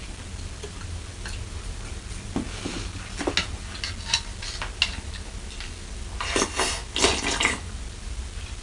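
Sounds of someone eating: light clicks of chopsticks against bowls, then two slurping sips of soup drunk straight from the bowl about six and a half seconds in, over a low steady hum.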